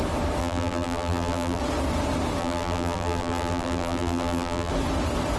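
Steady low rumble and hum of a spray booth's ventilation fan running, even in level throughout.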